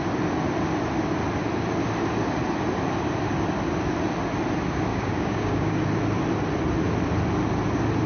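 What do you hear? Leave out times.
Ocean surf on a sandy beach: waves breaking offshore and shallow foam washing up the sand, a steady rushing noise.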